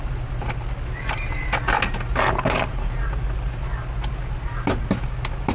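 Hands handling electrical wires and pliers at a plastic junction box: light rustling with a handful of sharp clicks, over a steady low hum.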